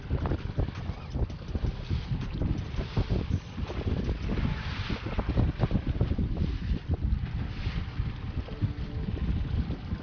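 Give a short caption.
Wind buffeting the microphone in uneven gusts over the wash of choppy water around a small boat at sea, with indistinct voices now and then.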